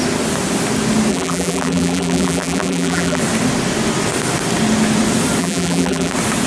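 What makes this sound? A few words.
ambient noise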